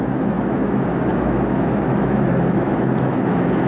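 Steady, even rushing background noise with a faint low hum, unchanging for the whole stretch: a constant mechanical drone, such as a fan or air-conditioning unit.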